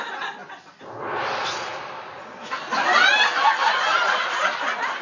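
Audience laughing and chuckling, the laughter swelling and growing louder about two and a half seconds in.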